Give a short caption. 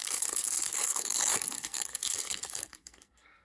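Foil trading-card pack being torn open and crinkled in the hands.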